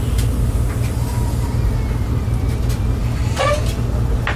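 A steady low rumble of background noise, with two short sharp sounds near the end.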